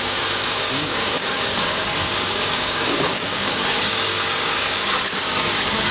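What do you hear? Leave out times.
Automatic bottle filling, plugging and capping machine running: a steady mechanical whirr from its motors, conveyor and rotary star wheel, with a few faint clicks.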